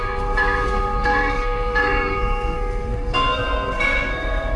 Town Hall. Umeå. Bells and Glashuset
12pm Town Hall bells followed by live event in the Glashuset situated in the main square.